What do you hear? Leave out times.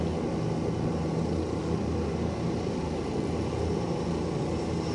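Helicopter running on the ground before lift-off: steady engine and rotor noise with a thin high whine over it, unchanging in level throughout.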